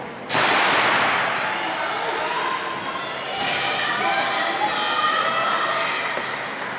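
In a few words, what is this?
starting pistol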